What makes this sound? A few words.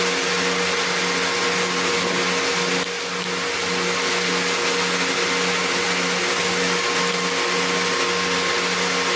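machinery hum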